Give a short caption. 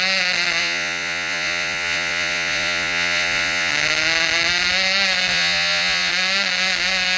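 Cox Pee Wee .020 glow engine on a model airplane running on a ground test.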